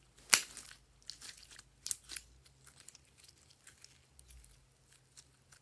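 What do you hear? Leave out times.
Glossy glitter slime squeezed and squished by hand, with wet squelching, crackling and small air pops, some of them squeaky.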